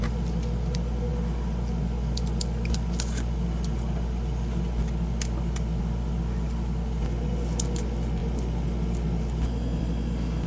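Scattered small clicks and ticks of a precision screwdriver and plastic quadcopter arms being handled as the arms are screwed onto the frame, bunched in two clusters, over a steady low hum.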